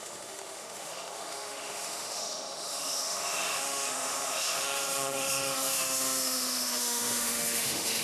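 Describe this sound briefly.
Radio-controlled model airplane's engine and propeller running steadily in flight.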